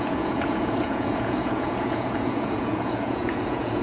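Induction cooktop running with a steady hum and a thin, high-pitched whine. A few faint light clicks are heard over it.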